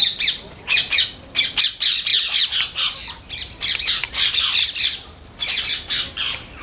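Parrots squawking: many short, shrill, harsh calls in quick runs, with a brief lull about three quarters of the way through.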